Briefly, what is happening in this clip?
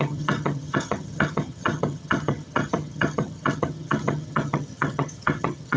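Pop-pop boat engine running.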